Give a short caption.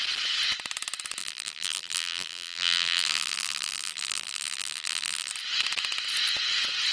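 Hammer blows on hot steel at the anvil while forging nails, a rapid dense metallic clatter with a few short lulls.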